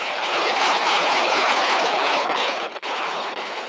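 A large audience applauding, the applause swelling up in the first second and then slowly dying away.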